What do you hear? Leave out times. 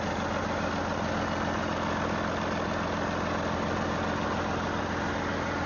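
A Volvo D13 inline-six diesel engine idling steadily on a test stand.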